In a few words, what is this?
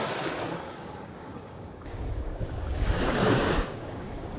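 waves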